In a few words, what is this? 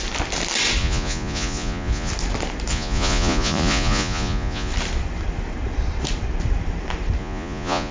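plastic wrapper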